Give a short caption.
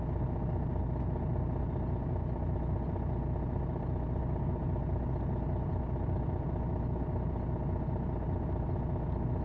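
Detroit Diesel Series 60 diesel engine of a 2001 MCI D4000 coach bus running with a steady drone that holds one pitch throughout.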